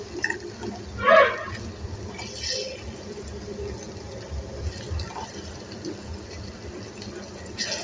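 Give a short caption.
Metal spoon scraping and clacking against a kadhai while stirring and breaking up paneer frying in oil, over a light sizzle.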